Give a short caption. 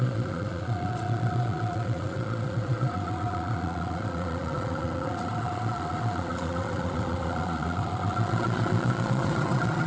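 Diesel-electric locomotive hauling a passenger train past.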